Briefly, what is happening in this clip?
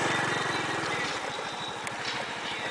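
An engine running steadily.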